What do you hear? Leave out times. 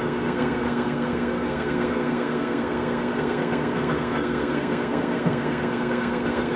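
A steady mechanical hum with a constant low tone over an even hiss, unchanging throughout.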